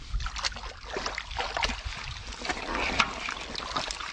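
Live catfish thrashing in a metal basin of shallow muddy water: continuous wet splashing and slapping, with many short sharp splashes, busiest about three seconds in.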